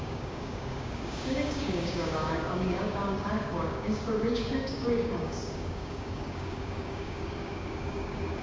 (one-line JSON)
{"title": "vancouver, canada line, marine drive station", "description": "going to work early morning", "latitude": "49.21", "longitude": "-123.12", "altitude": "14", "timezone": "Europe/Berlin"}